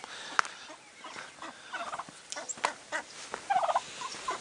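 A few short warbling bird calls, with scattered sharp clicks and crunches of footsteps on dry, rocky dirt.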